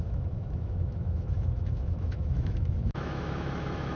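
Vehicle driving along a gravel road: a steady low road and engine rumble. An edit about two and a half seconds in changes it abruptly to a lighter rumble with more hiss, and it cuts out briefly near the end.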